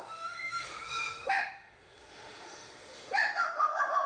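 A dog barking a few short, high barks, once about one and a half seconds in and again after about three seconds.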